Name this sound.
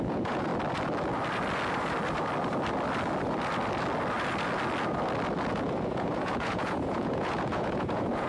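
train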